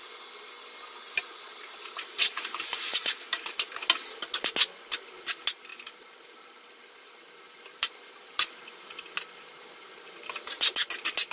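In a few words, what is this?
wok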